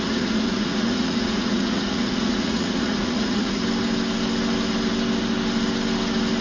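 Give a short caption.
Metal lathe running at a steady speed, its motor and gear train giving a constant hum.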